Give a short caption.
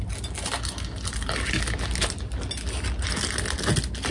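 Hands tearing and breaking apart a crusty scone and bread over a ceramic plate: the crust crackles and crunches in many small clicks. A steady low room hum runs underneath.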